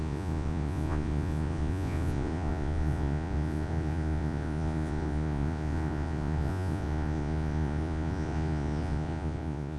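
Steady low engine rumble under a light hiss, fading near the end.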